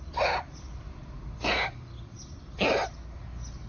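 A cat making short, raspy coughing sounds four times, a little over a second apart. This is possibly the mother cat, and the sound may be a sign that she is ill.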